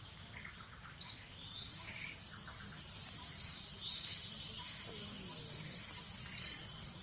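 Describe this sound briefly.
A bird calling repeatedly.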